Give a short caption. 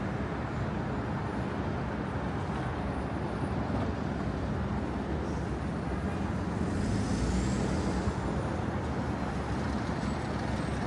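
City street traffic.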